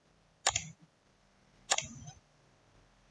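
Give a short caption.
Computer mouse clicking.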